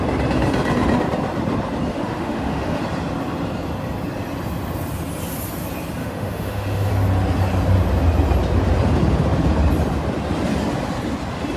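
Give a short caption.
Intermodal freight train's loaded well cars rolling past close by.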